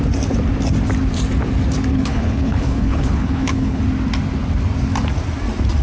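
Footsteps on a paved park path over a low city rumble, with a steady low hum that stops about four and a half seconds in.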